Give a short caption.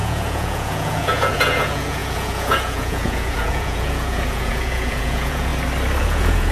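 A công nông farm truck's single-cylinder diesel engine running with a fast, regular beat as the loaded truck pulls away.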